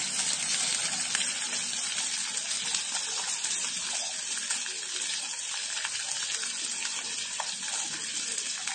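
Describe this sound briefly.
Ground-level splash fountain's water jets spraying and splashing onto the wet paving, a steady rush of water.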